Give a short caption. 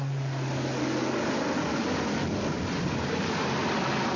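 Twin-engine propeller airplane running loud, a steady engine and propeller drone as it flies low past.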